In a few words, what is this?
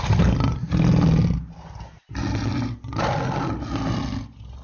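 lion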